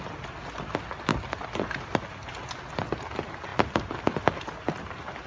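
Rain falling: a steady hiss with sharp, irregular drops striking close by, several a second.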